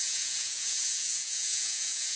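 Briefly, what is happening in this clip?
Compressed-air sandblasting gun blasting abrasive.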